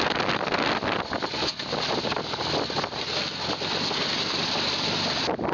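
Dune buggy engine running while under way, mixed with heavy wind buffeting the microphone. About five and a half seconds in, the sound cuts abruptly to wind on the microphone.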